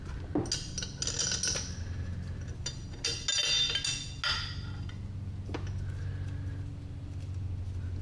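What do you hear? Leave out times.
Small steel head bolts clinking against one another and against the engine's metal as they are handled and hand-threaded into the cylinder head.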